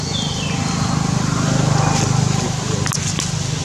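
Low engine hum of a passing motor vehicle, swelling to its loudest around the middle. A short high falling squeak comes early on, and two sharp clicks come near the end.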